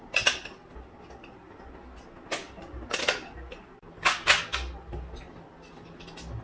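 Scattered light clicks and rattles of small parts being handled, some in quick pairs: a 3D-printed plastic mount fitted against a ducted fan's plastic housing, and small screws picked from a parts tray.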